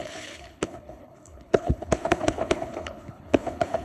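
Ground-launched fireworks battery firing, its shots bursting overhead with sharp cracks. There is a single crack about a second in, then a quick run of cracks near the middle and another run near the end.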